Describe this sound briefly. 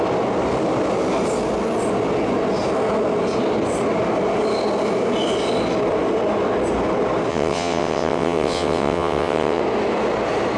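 Interior running noise of a Tokyo Metro 07 series subway car, a motor car fitted with a Mitsubishi PMSM VVVF inverter, travelling through the tunnel. It is a steady rumble of wheels on rail with clickety-clack over rail joints, and a few brief high squeals of wheel against rail.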